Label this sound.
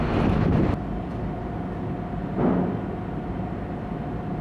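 funicular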